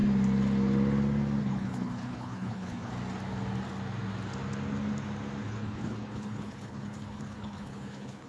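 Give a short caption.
Road traffic passing close on a wet street.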